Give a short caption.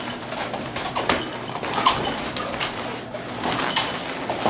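Light-contact kung fu sparring on padded floor mats: irregular thuds and scuffs of feet and light kicks and blocks.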